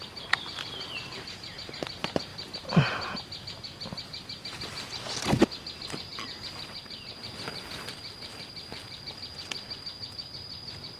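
Footsteps and brushing through grass and leafy undergrowth, with scattered rustles and knocks, the loudest about two and a half and five seconds in. Under it runs a steady, high, rapidly pulsing trill.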